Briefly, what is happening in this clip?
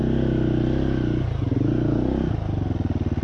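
Enduro dirt bike engine revving up and down as it is ridden along a muddy rutted trail, the revs rising and falling over and over.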